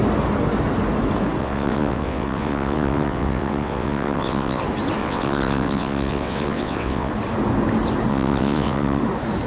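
Steady outdoor background noise, over which a bird gives a quick run of about nine short, rising chirps, around three or four a second, starting about four and a half seconds in.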